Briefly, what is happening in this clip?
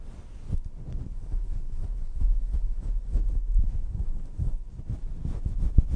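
Fingers and a smooth gua sha–style massaging tool rubbing and stroking a fluffy furred microphone cover up close, a dense, scratchy, muffled rustle of many quick strokes.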